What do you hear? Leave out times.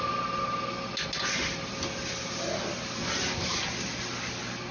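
Mori Seiki NLX2500-SY CNC lathe at work.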